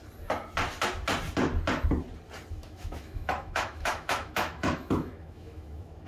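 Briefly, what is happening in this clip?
Small hammer tapping on a whitetail deer shoulder mount: a few light taps.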